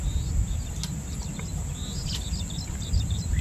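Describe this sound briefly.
Steady low rumbling outdoor background with a few faint bird chirps scattered through it and a handful of light ticks.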